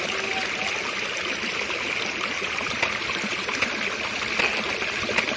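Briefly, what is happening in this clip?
Steady running water of a shallow stream flowing between rocks.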